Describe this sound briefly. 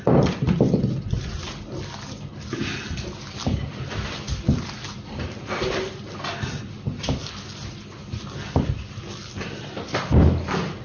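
Hands squishing and kneading a wet minced-pork and soaked-bread meatball mixture in a glass bowl, in irregular soft squelches.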